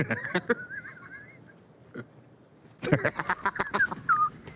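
A man laughing heartily in two bouts of quick, pitched bursts: a short one at the start and a longer one from about three seconds in.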